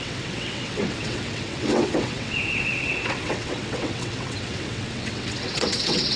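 Short, steady high bird trills, one about two and a half seconds in and a buzzier, higher one near the end, over quiet outdoor air. Soft knocks and rustles come from a knife and gloved hands working at a skinned raccoon's neck.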